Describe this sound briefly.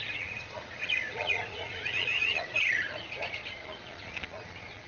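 Small birds chirping, many short overlapping calls.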